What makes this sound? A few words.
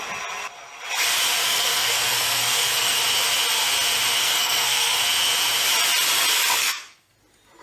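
cordless drill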